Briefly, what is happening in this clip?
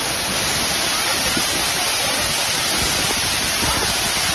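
Water from a 45-foot man-made waterfall pouring down the rock face into its plunge pool: a steady, even rush of falling and splashing water.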